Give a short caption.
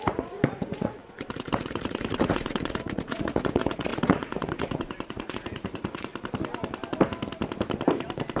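Paintball markers firing in long, very fast strings during a match.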